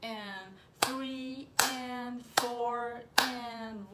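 Hand claps in a steady beat, about one every 0.8 seconds, each followed by a held sung note as the rhythm of a simple 4/4 exercise is clapped and voiced.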